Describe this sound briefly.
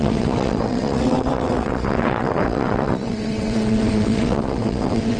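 FPV multirotor drone's electric motors and propellers whining.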